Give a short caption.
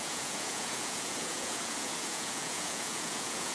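Water from a brimming irrigation tank rushing against and over its embankment, a loud steady hiss.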